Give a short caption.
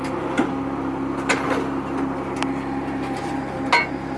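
Hydraulic fly ash brick machine running: a steady hum from its motor and hydraulic pump.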